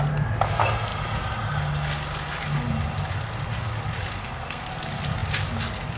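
A lump of yellow paste sizzling and crackling as it hits a hot metal pan, with a few faint ticks early on as it is scraped off the spoon. A low steady hum runs underneath.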